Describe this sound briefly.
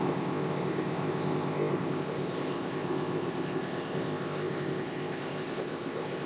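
Knelson-type gold centrifugal concentrator running, its drive and spinning bowl giving a steady low hum under an even rushing noise.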